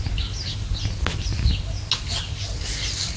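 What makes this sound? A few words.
bird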